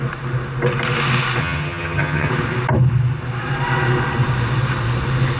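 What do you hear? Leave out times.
Ice hockey play heard from behind the net: skates scraping the ice and three sharp cracks of the puck striking sticks, pads or boards, over a steady low hum.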